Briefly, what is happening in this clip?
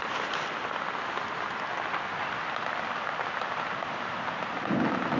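Steady rain falling, with many separate drops ticking on nearby surfaces.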